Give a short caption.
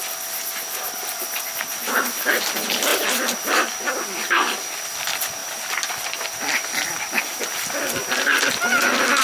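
Australian Terrier puppies playing.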